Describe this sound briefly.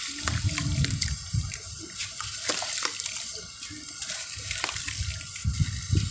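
Wet sand-cement lumps crumbling in the hands and falling back into a tub of muddy water: gritty crackle and many small clicks of grains over sloshing, trickling and splashing water.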